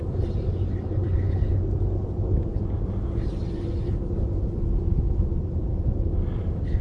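Steady low outdoor rumble, with a faint wavering call near the end.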